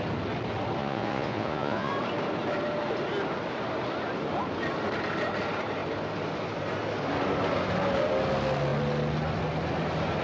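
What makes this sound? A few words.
street ambience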